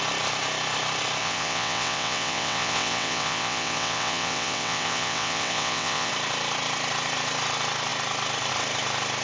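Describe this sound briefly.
3D-printed compressed air engine running fast and steady on air from a plastic bottle pumped to 60 psi, a dense mechanical chatter of its valve and exhaust.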